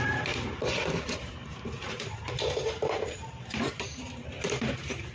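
Scattered light clicks and knocks as a power cord and its plug are handled on the workbench to plug the speaker into the mains, over a faint low hum.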